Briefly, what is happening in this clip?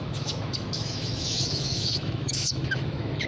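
Baby long-tailed macaque crying.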